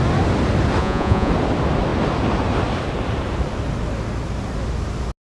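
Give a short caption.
Wind buffeting the microphone over the steady rush of ocean surf at a jetty.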